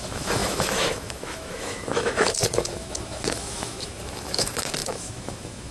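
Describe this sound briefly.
Scattered rustles, crackling clicks and bumps as a puppy is handled and moves about on a blanket.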